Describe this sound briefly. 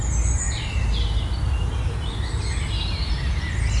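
Woodland birdsong: several small birds singing and chirping at once, many short trills and chirps overlapping throughout.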